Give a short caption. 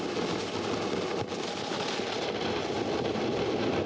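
Snowboard sliding over packed snow: a steady rushing scrape from the base and edges, picked up by a camera mounted on the board, mixed with wind.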